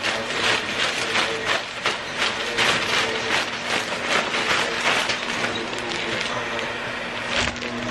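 A plastic bag of crushed Oreo cookies being shaken and squeezed: a dense, continuous crinkling and crunching of plastic and crumbs. Near the end it cuts off sharply to a steady low hum.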